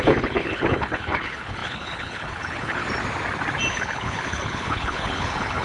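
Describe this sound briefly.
City road traffic heard from a moving motorbike.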